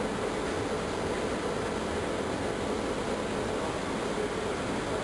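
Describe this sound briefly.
Gatwick Airport inter-terminal shuttle, a rubber-tyred automated people mover, running along its guideway as heard from inside the car: a steady running noise with a faint, even hum under it.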